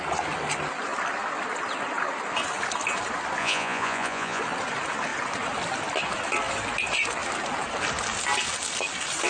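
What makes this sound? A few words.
wok frying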